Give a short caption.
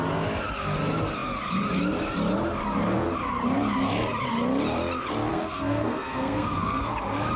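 Car doing donuts, a red Chevrolet Camaro: its tyres squeal without a break while the engine is held at high revs, the engine pitch rising and falling as the car circles.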